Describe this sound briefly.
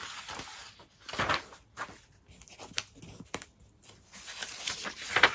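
Thin paper posters rustling and swishing as they are unfolded and laid flat on a stack, in a few short swishes with light taps in between.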